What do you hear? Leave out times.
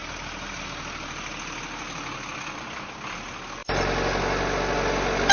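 Truck engine sound, dubbed over the toy trucks, running steadily at idle.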